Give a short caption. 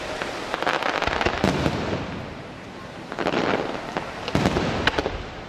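Aerial fireworks display: fireworks shells bursting in a string of sharp bangs.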